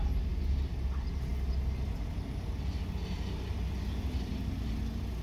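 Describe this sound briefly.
Steady low rumble of a car's engine and road noise heard from inside the cabin while driving slowly.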